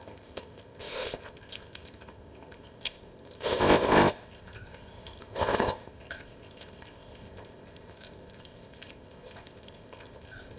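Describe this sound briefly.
Close-miked mukbang eating sounds from spicy rice cakes and ramen noodles: wet slurping and chewing.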